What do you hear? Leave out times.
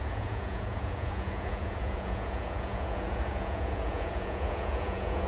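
Intermodal freight train of stacked containers and trailers rolling past at close range.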